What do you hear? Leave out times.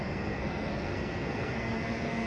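W7 series Shinkansen train pulling out of the station.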